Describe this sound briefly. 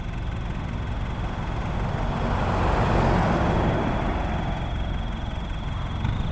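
A small dump truck's engine idling steadily while its tipped bed unloads soil.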